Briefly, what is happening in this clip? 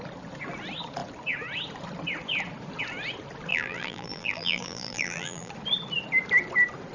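Songbirds singing: a steady stream of short whistled notes and chirps, some phrases repeated several times in a row.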